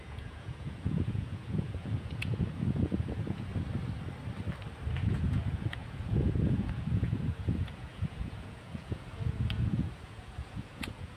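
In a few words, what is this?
wind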